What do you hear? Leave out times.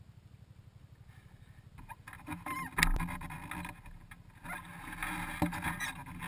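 Scattered knocks and rustles of handling over a faint low hum.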